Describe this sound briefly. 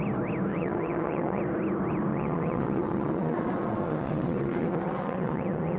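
MiG-29 fighter's two jet engines at high power with afterburners lit, a loud, steady rush of noise with slowly wavering pitch as the jet manoeuvres.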